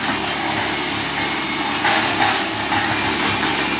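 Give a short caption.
Diesel engine running steadily as a six-wheel dump truck drives off.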